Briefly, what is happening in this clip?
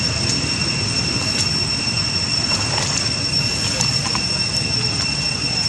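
Steady outdoor ambience: a constant high-pitched insect drone over a low continuous rumble, with a few faint rustles of dry leaves.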